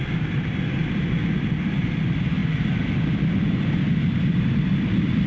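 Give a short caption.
Boeing 747 jet engines at take-off power as the jumbo jet lifts off and climbs: a steady rushing jet noise that grows gradually louder.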